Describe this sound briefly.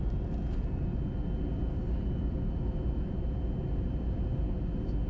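Airliner cabin noise during descent on approach: a steady low roar of engines and rushing air, with faint steady whines above it.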